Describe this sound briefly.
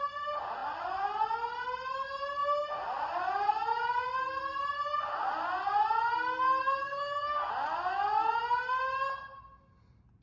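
Simplex 4100U fire alarm speakers sounding a slow whoop.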